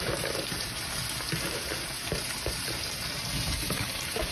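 Fried potato cubes sizzling in a hot pan with brava sauce, with scattered sharp pops and crackles, the loudest about two and a half seconds in.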